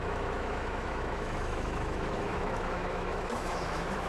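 Cummins 12-valve turbo-diesel inline-six running steadily at idle, with one sharp knock about three and a half seconds in.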